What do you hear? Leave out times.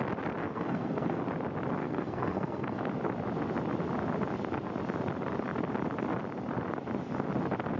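Heavy diesel earthmoving machinery running: a Hitachi Zaxis 520 excavator working and swinging a bucket load over to a Komatsu HM400 articulated dump truck, a rough steady machine noise.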